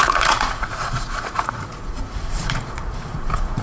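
An MRE foil pouch of raisins crinkling as it is handled and shaken out over a metal mess tray. The crinkling is loudest in the first half second, then goes on as light scattered ticks.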